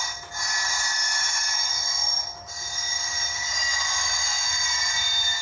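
Recorded railway wheel-flange squeal played through the small speaker of an Iowa Scaled Engineering Squealer sound module, set off by a passing HO scale train at its motion sensors. The high-pitched squeal, several tones at once, starts suddenly, dips twice, and cuts off shortly before the end.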